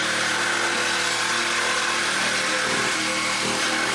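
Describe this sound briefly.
Yellow cordless power tool running steadily as it cuts into the truck's exhaust pipe to remove the catalytic converter.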